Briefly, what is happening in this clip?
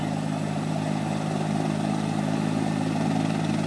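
An engine running steadily at a constant pitch, a continuous low hum with a few faint steady high tones above it.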